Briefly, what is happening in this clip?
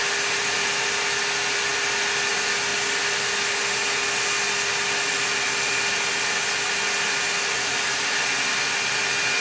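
Portable table saw running steadily, its dull rough-cutting blade tilted to an angle, ripping a bevel along a balsa wood aileron.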